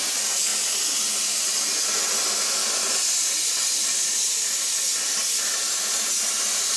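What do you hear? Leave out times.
CNC plasma cutter torch cutting steel plate.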